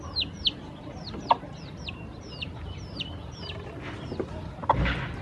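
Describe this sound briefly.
Ducklings peeping.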